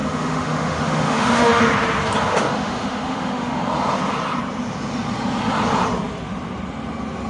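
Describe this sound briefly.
Highway traffic.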